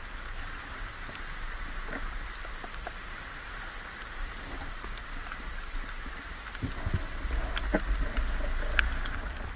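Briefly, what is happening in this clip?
Underwater ambience through a camera housing: faint scattered clicks and crackling over a steady hiss.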